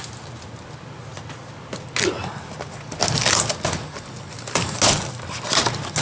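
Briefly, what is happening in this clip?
Trading card packs being torn open and their foil wrappers crinkled, with scattered sharp clicks and taps as cards and plastic holders are handled, in irregular bursts.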